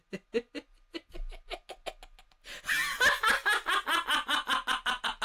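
A person's acted laugh. It starts as quiet, evenly spaced chuckles and, about two and a half seconds in, breaks into a loud full laugh of about five "ha"s a second.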